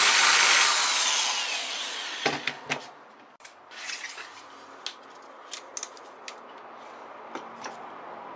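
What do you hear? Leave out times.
Power drill boring into wood with a Forstner bit: several short bursts of the motor cutting.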